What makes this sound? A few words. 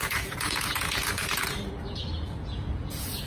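spray can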